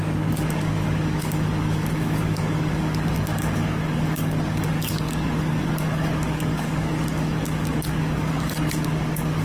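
Scattered small clicks and taps of fingers handling and working a small plastic part, over a steady low hum.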